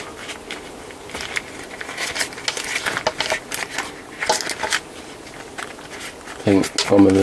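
Baking paper crinkling and rustling in short, irregular bursts as pizza dough is rolled up on it by hand.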